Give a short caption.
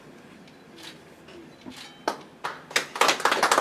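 A small group of people applauding by hand.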